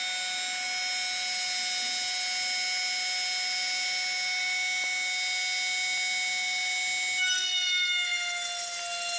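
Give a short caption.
Router mounted under a small router table, running at high speed with a steady high whine.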